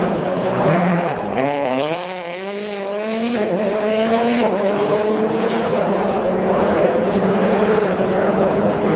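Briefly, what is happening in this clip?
Rally car engines revving hard on a race circuit, more than one engine at once, their pitch climbing and dropping again and again through gear changes and braking.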